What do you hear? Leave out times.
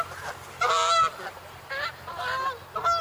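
A flock of geese honking, a quick run of about ten loud calls, some overlapping.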